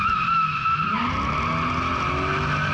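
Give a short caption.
BMW M60B40 4.0-litre V8 in an E30 Touring, through a homemade stainless-steel exhaust, revving up and down over and over while the car drifts, with tyres squealing and skidding, heard from inside the stripped cabin.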